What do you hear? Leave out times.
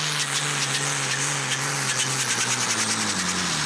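Diesel pulling tractor's engine held at high, steady revs under full load as it drags a weight-transfer sled down the track.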